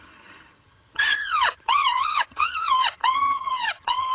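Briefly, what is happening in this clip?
Coyote-style howling yips.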